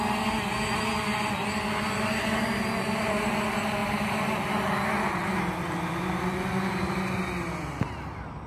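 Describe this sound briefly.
ZLLRC SG906 Pro quadcopter's brushless motors and propellers whining as the drone flies in close and hovers low, growing louder.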